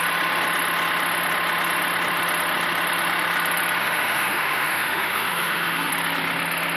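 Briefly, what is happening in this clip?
Engines of a front loader and a forklift running steadily at idle, a loud, even hum.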